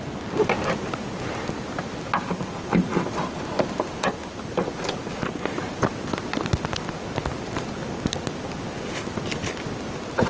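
Scattered, irregular light clicks and taps over a steady hiss: handling noise from a hand holding a clamp meter, with two sharper clicks a couple of seconds apart early on. The starter is not running.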